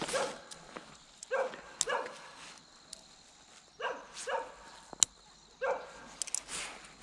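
A dog barking in short barks, mostly in pairs, with a sharp click about four and a half seconds in.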